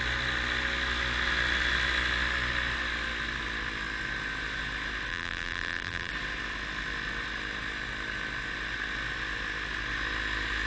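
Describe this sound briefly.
Paramotor engine and propeller running steadily in flight.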